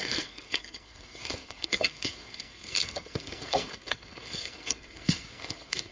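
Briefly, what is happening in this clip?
Fingers scraping and digging in dry, stony soil, with loose pebbles clicking and knocking against each other in irregular bursts as a stone is worked loose.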